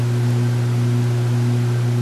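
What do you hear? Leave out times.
A steady low electrical hum, one unchanging drone with fainter higher tones above it, and nothing else.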